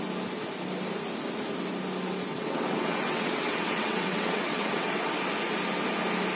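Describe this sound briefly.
Mayer & Cie S4 open-width circular knitting machine running.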